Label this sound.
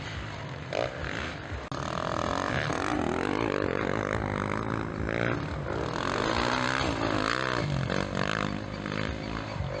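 motorcycle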